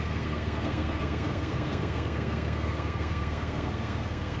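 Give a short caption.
Engine of a Mekong passenger riverboat running steadily under way, a low even drone with a thin steady whine above it and a constant hiss of water and wind.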